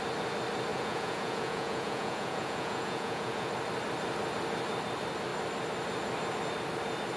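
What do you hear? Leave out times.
Loud, steady machinery noise of a ship's engine room, with a hum and a faint high whine in it.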